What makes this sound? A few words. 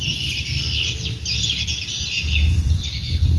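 birds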